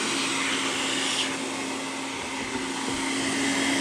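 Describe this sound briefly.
Handheld hair dryer running with a steady rush of air and motor hum.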